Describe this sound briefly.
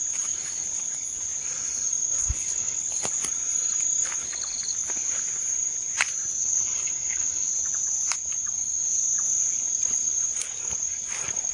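Night insects, crickets, trilling in a steady, high-pitched chorus, with a few scattered sharp clicks over it.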